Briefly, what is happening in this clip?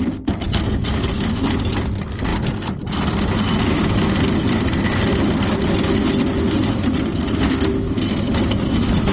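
Steady engine and road noise of a moving vehicle heard from inside.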